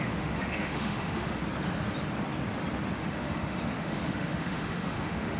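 Steady rush of wind on the microphone and water from a trout lake, with a few faint short chirps. A brief splash right at the start as a trout thrashes in the landing net.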